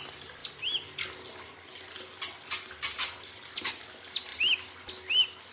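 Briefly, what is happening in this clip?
Songbirds singing in quick, varied phrases of chirps, trills and short falling whistled notes over a steady sound of running water.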